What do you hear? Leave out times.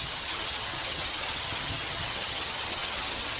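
Waterfall, a steady rushing hiss of falling water.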